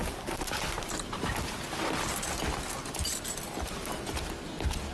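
Footsteps with scattered irregular clicks and knocks, the sound of someone moving about a room and handling things.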